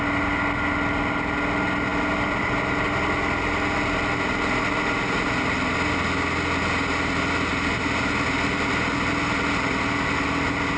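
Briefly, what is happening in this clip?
Scottish Aviation Bulldog's four-cylinder Lycoming piston engine and propeller running steadily, heard from inside the cockpit through an aerobatic manoeuvre, its tone shifting slightly a few times.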